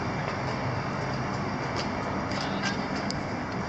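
A vehicle engine running steadily, a low hum under a broad noisy hiss, with a few faint ticks.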